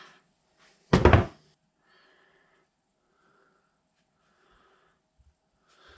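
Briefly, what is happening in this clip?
A hammer driving nails into 1x4 wooden boards.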